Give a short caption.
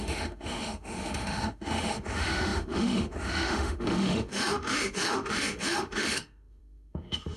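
A thin steel blade worked back and forth across the rusted steel locking ring of an M1891 Mosin-Nagant socket bayonet, metal scraping on rusty metal.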